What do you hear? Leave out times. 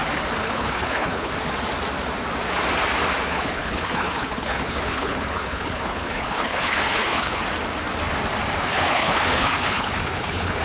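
Harbour water washing and wind on the microphone.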